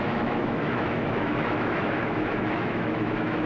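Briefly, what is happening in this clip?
Propeller fighter plane engines running in a continuous drone, the engine note shifting in pitch.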